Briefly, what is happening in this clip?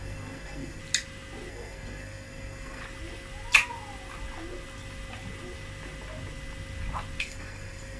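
Close-miked eating sounds of fufu and soup eaten by hand.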